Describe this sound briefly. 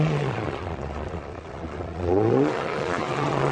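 Car engine revving up and down over and over as the car is driven in circles on snow.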